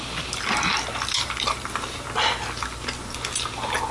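Eating sounds: faint chewing and scattered light clicks and scrapes of a fork and knife on a plate, with a sip from a cup near the end.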